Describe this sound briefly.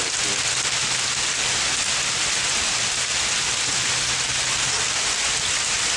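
Steady rain falling.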